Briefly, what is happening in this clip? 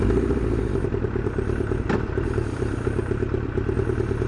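Motorcycle engine heard from the rider's helmet-mounted camera, its revs falling and rising as it rides through slow traffic.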